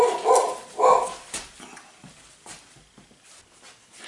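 A dog barking, a quick run of four or five barks in the first second and a half, then faint knocks and shuffles. The dog goes off whenever the neighbours move.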